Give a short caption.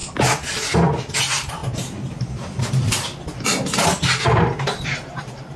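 Mealtime handling sounds: irregular light clicks and knocks of grilled food and utensils being handled on a table, over a steady low hum.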